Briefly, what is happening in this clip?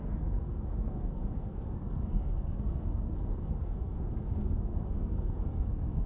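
Steady low rumble of a car's road and engine noise, heard from inside the cabin while driving at a cruising speed.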